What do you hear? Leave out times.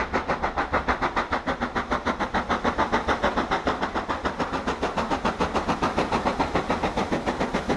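LMS Black Five 4-6-0 steam locomotive working hard with a heavy train, its two-cylinder exhaust giving a rapid, even bark with a hiss of steam, growing louder as it approaches.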